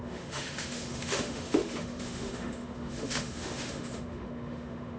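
Plastic shrink wrap crinkling and rustling as it is handled and pulled at on a cardboard gift box, with a few light ticks, over a steady low hum.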